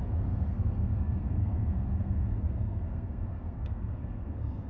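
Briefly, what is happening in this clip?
A car driving: a steady low rumble of road and engine noise.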